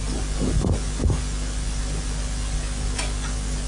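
A steady low hum with two soft thumps about half a second in and a faint click later: handling noise from a headset microphone being adjusted at the ears.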